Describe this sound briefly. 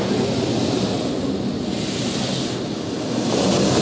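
A PDQ LaserWash 360 touchless car wash arm spraying water onto the car, heard from inside the cabin.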